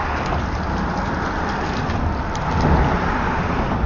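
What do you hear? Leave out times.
Road traffic on the overpass overhead.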